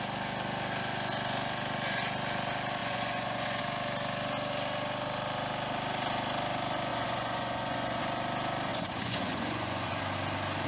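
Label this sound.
lawn mower engine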